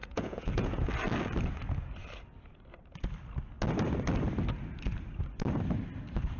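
Aerial display fireworks bursting overhead in quick succession: sharp booms with crackling between them, a short lull, then a loud burst about three and a half seconds in, followed by more booms.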